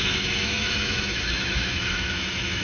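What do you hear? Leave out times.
Dirt bike engine running at a steady cruising throttle, its pitch dipping and coming back up a couple of times, under heavy wind buffeting on the microphone.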